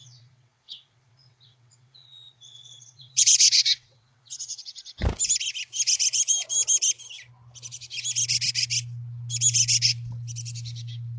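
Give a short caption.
Black-capped chickadee nestlings giving harsh, buzzy begging calls from the nest cavity, many in a row, asking to be fed.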